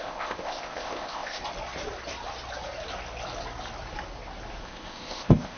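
Hot oil bubbling and crackling steadily around a whole turkey deep-frying in a stainless steel pot. Two short knocks near the end.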